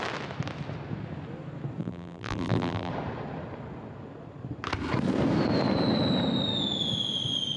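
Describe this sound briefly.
Aerial fireworks display.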